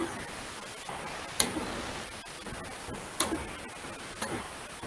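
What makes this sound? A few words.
computer mouse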